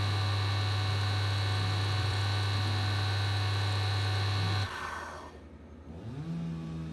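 Wood lathe's electric motor running at speed with a steady hum, spinning a pen blank while finish is applied. It stops about two-thirds of the way through, and a fainter hum rising in pitch follows near the end.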